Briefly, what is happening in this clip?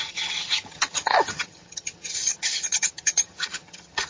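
Steel notched trowel scraping and combing thinset mortar in a run of short, uneven strokes.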